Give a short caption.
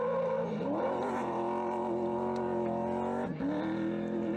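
Rally-prepared Toyota Hilux pickup's engine running at high revs under hard acceleration.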